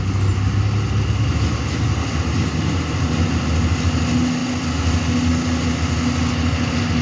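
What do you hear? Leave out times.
Ford Cargo water tanker truck's diesel engine running as the truck drives slowly closer, growing steadily louder.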